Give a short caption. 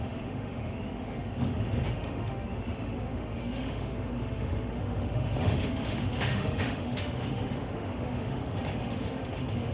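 Inside a MAN Lion's City Efficient Hybrid city bus driving along: a steady low drivetrain and road rumble.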